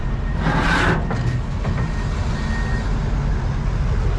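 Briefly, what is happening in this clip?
A Ford 7.3-litre V8 diesel truck engine idling steadily.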